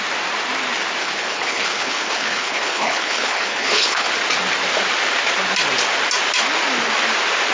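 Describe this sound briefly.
Steady rain falling.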